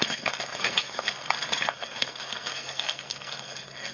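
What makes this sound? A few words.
canvas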